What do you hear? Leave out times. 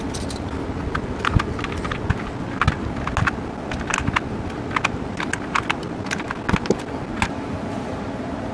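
Round plastic typewriter-style keycaps being pressed onto and pulled off the red switches of a mechanical keyboard by hand: irregular sharp plastic clicks and clacks, some in quick runs, others single and louder.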